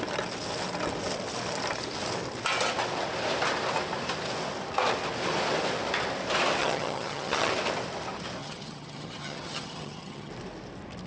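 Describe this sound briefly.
Crisp puffed-grain snack bars rustling and clattering as gloved hands scoop them up by the handful and tip them into large plastic bags, with the crinkle of the bag film.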